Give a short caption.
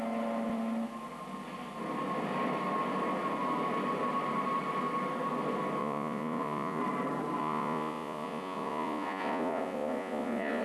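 Short Seamew's single Armstrong Siddeley Mamba turboprop engine running in flight, a steady drone with a high whine.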